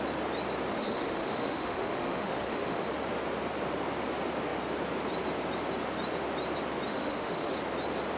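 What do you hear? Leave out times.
Steady rushing of river water, the Vltava, an even noise that holds at one level throughout. Short runs of faint high chirps come through over it several times.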